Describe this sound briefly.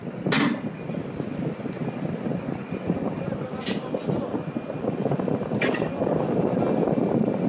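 Heavy machinery engine running steadily.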